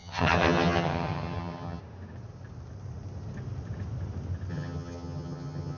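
A sudden loud bang about half a second in that dies away over the next second, then the steady low rumble of a military truck running, heard from inside its canvas-covered back.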